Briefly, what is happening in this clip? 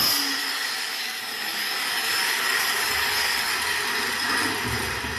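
Handheld electric circular saw cutting through a plywood sheet.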